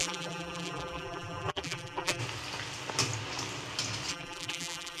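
Masala-battered potato fingers deep-frying in hot oil in a kadhai: a steady sizzle of bubbling oil. It breaks off for an instant a little under two seconds in, then a few light clicks of a metal skimmer against the pan sound over the sizzle.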